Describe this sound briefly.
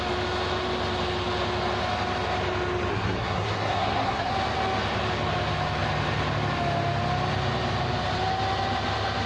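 LUF 60 firefighting robot's diesel-driven turbine fan running at full power, blasting a jet of water mist: a steady, loud drone with a high whine.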